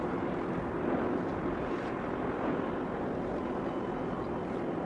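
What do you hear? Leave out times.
Steady wind and wave noise over choppy sea water, with wind buffeting the microphone and a few faint clicks.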